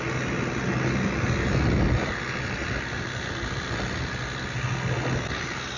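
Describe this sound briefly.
Turbocharged New Holland 3600 tractor's diesel engine running steadily on the move.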